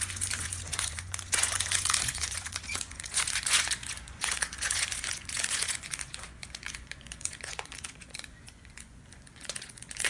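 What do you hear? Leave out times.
Shiny plastic wrapper of an L.O.L. Surprise ball being torn and peeled open by hand.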